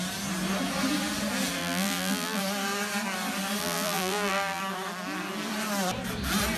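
A pack of 125cc two-stroke motocross bikes at full throttle, many engines revving at once, their pitches rising and falling as they accelerate away and pass.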